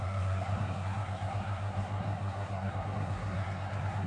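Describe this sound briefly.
Diesel engine of a Komatsu crawler bulldozer running steadily, a deep constant drone with a faint whine that rises and falls in pitch.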